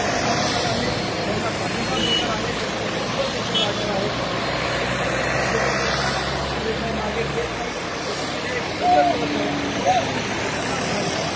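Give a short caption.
Road traffic from a convoy of cars and jeeps driving past, a steady wash of engines and tyres.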